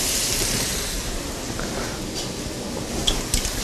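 Salmon fillets searing in about a tablespoon of hot oil in a stainless steel frying pan, a steady frying sizzle. A few sharp clicks come near the end.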